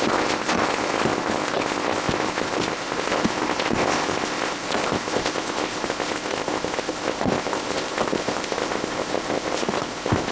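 Rain falling: a steady hiss with scattered, irregular drops ticking close by.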